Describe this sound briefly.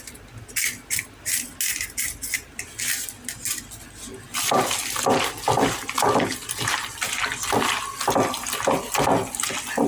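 Wet squishing of raw squid pieces being squeezed and mixed with egg and salt by a plastic-gloved hand in a glass bowl.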